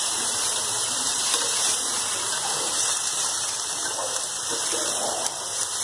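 Shredded boiled chicken sizzling in oil in a nonstick frying pan, a steady hiss from a splash of water just added to the hot oil, as a spatula stirs it.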